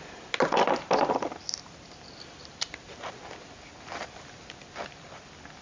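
Small plastic clicks and rustling as an RC truck's battery plug is twisted and pushed into its connector, with a cluster of clicks early on and a few light ticks after.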